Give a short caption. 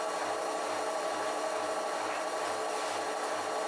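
Bosch front-loading washing machine running a rinse cycle: a steady motor hum over a faint, evenly repeating low throb.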